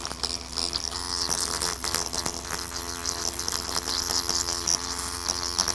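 Motorized microneedling pen buzzing steadily as its vibrating needle cartridge is worked over the upper lip, with faint irregular ticks.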